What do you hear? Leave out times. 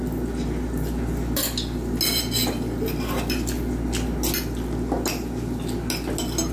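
Forks and spoons clinking and scraping against plates as people eat, with many short sharp clinks scattered throughout, over a steady low hum.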